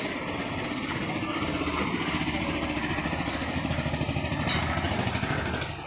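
Power tool running with a rapid hammering rattle for about six seconds, with one sharp click near the end, then stopping.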